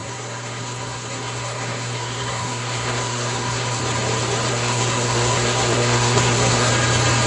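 Metal lathe running with its chuck spinning as the tool turns down the end of the shaft to the diameter for the thread: a steady low hum under a wash of cutting noise that grows gradually louder.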